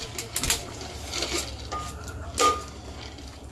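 Scattered light clicks and taps of hard ribbon candy pieces being handled in their plastic tray, with one sharp, briefly ringing clink about two seconds in.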